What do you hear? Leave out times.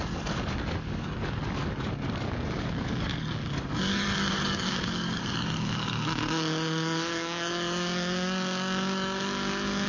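BMW 2002 race car's four-cylinder engine under hard acceleration, heard from inside the car, its pitch climbing slowly in long pulls.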